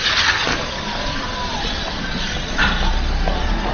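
A taxi passing close on a wet street, its tyres hissing on the rain-soaked road, most strongly in the first second. A deeper rumble comes in about three seconds in.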